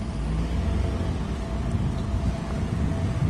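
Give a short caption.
City road traffic.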